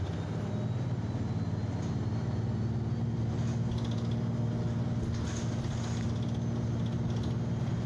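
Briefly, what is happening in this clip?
Cabin noise of a Gillig BRT hybrid-electric transit bus under way.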